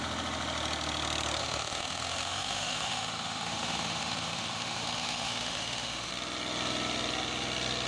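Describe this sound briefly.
Ghazi diesel tractor engine running under heavy load while hauling a trolley piled with sugarcane.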